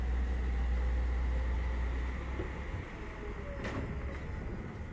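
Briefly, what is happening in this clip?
Diesel bus and truck engines running as the vehicles drive across a ferry's steel loading ramp and grated deck, with sharp metal clanks as the wheels cross the plates.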